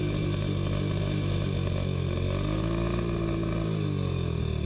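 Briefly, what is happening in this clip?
Hero Honda Splendor's single-cylinder four-stroke engine running loud through an aftermarket M4 exhaust with no dB killer. It idles with the throttle blipped.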